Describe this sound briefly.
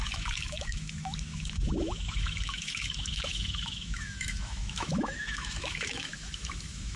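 Shallow water trickling and splashing, with scattered drips and small plopping splashes.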